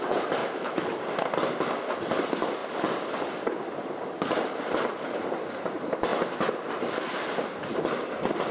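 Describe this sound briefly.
Many fireworks going off at once across a town: a dense, unbroken mass of bangs and crackles, with short high falling whistles now and then.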